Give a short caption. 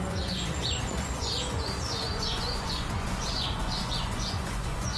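A songbird singing: a quick, repeated series of short falling chirps with a few held notes, over a steady low rumble.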